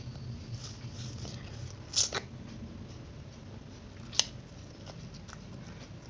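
Close-up eating sounds of fried instant noodles being slurped and chewed: many small wet mouth clicks and smacks, with two sharper clicks about two seconds apart near the middle.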